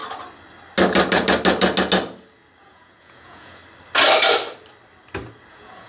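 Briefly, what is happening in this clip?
A metal spoon stirring tomato paste in an aluminium pot, knocking quickly against the metal.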